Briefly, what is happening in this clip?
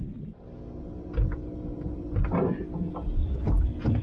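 Cast net being hauled in and gathered on an aluminium boat deck: the rope and the net's lead weights knock and clatter against the boat in a series of sharp knocks, over a steady hum.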